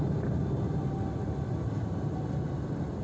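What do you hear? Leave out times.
A car driving on a wet road, heard from inside the cabin: steady engine and tyre noise with a faint whine that slowly rises and falls in pitch. A few light clicks come through.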